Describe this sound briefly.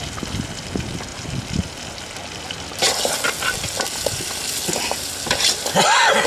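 Crab pieces and vegetables sizzling as they fry in a large aluminium pan, with a perforated metal spoon stirring them and scraping and clattering against the pan in two spells.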